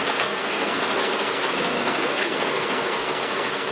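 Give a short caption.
Tajima multi-needle embroidery machine stitching at speed.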